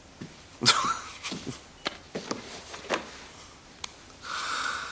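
Soft footsteps walking past, about two steps a second, with a short hiss near the end.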